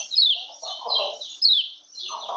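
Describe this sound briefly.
Female kecial kuning (lemon-bellied white-eye) giving its 'ciak ciak' call.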